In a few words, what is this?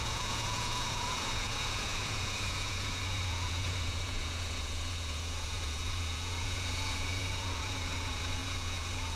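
motorcycle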